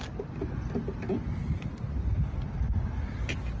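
Low, uneven outdoor rumble with faint knocks, and one sharper knock about three seconds in.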